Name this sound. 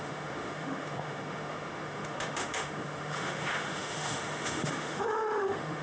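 cat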